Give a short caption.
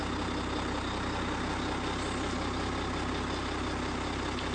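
Heavy vehicle engine running steadily at a low, even drone.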